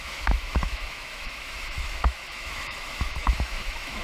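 Rushing whitewater around a raft, with a number of irregular sharp knocks and thumps over the steady rush of water.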